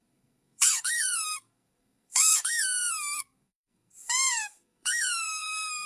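High-pitched rubber squeaks from a squeaky dog toy: two squeeze-and-release pairs, then a short squeak, then one long drawn-out squeak near the end.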